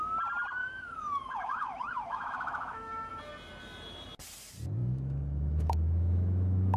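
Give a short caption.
Police car siren, switching between long rising-and-falling wails and fast yelping warbles.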